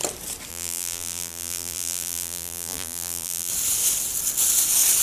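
Bubble wrap crinkling and rustling as it is unwrapped by hand, getting louder in the second half, with a single sharp click about two and a half seconds in.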